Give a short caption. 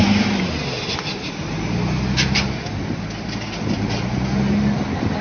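Heavy armored vehicle's engine revving up and down as it strains to drive out of deep mud. Men's voices are heard in the background.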